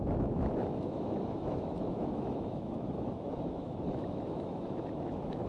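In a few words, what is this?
wind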